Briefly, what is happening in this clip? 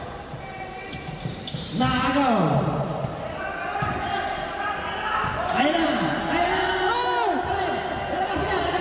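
Basketball game play on a hardwood court: the ball bouncing and sneakers squeaking in short chirps, echoing in a large gym.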